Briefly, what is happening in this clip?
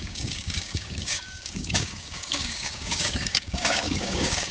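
Water trickling and pouring from a plastic bottle into a young elephant's mouth as it drinks, with a few sharp clicks from handling the bottle.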